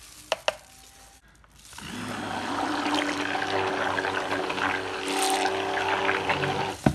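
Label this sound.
stick blender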